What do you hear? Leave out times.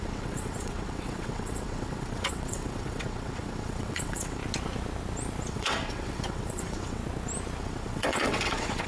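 Scattered sharp metallic clicks and knocks of a wrench and parts being handled in a car's engine bay.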